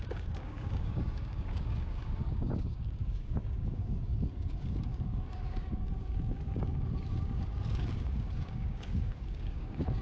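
Wind buffeting the camera microphone and tyres rumbling over a dirt and leaf-covered trail while riding an electric bike, with scattered knocks over bumps and a faint steady whine.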